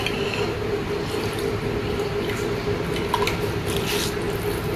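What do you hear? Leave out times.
Pot of salted water with soaked basmati rice coming back to the boil: faint bubbling over a steady hum.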